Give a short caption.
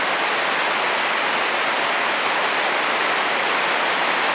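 Heavy rain falling on a greenhouse roof of 80-micron UV plastic film: a steady, even hiss of dense drops.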